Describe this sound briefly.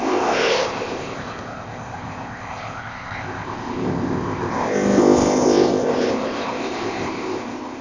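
Drift cars' engines revving hard and dropping back as they pass on the track, four loud swells of rising engine pitch with tyre noise mixed in.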